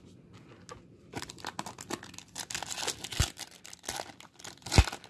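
Foil wrapper of a baseball-card pack crinkling and tearing as it is ripped open by hand, a fast irregular crackle that starts about a second in.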